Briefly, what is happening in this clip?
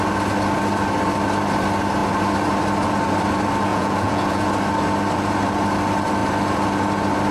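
Steady machine hum made of several fixed pitched tones, with no distinct knocks or clicks.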